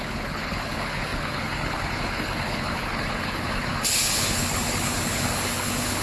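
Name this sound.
dump truck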